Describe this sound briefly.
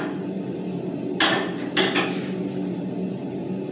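Kitchen cooking noise: irregular knocks, clicks and clinks of pots and utensils being handled at the stove, over a steady low hum.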